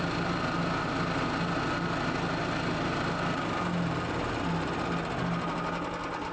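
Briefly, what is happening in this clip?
Single-cylinder four-stroke gas engine of a 1996 Yamaha G14 golf cart running with a loud knock. It runs steadily.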